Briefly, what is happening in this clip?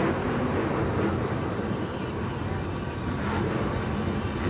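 Grave Digger monster truck's supercharged V8 engine running loud and hard as the truck drives the dirt track and launches off a ramp, heard from the stadium stands.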